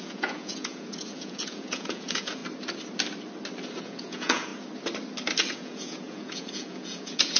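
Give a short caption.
Plastic parts of a Nerf Elite Retaliator blaster clicking and tapping irregularly as pieces such as the trigger assembly and plunger tube are handled and set into its open plastic shell.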